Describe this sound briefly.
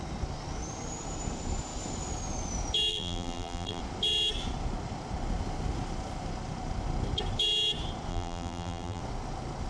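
Riding noise from a Suzuki Gixxer 250's single-cylinder engine and the wind, running steadily. A horn sounds loud and close.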